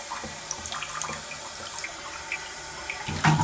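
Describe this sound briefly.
Water hissing steadily as an Armitage Shanks Sandringham toilet cistern refills through its float valve.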